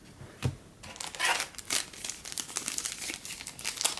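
Foil trading-card pack wrapper crinkling and crackling in the hands, starting about a second in after a single light tap.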